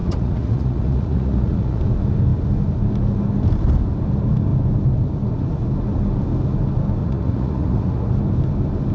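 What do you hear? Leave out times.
A car running, with a steady low rumble of engine and road noise and a few brief louder thumps.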